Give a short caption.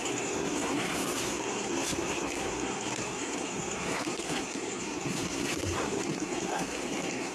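Packing tape on a cardboard carton being slit open with a small blade, with scattered sharp clicks, scrapes and crackles of the cardboard being handled.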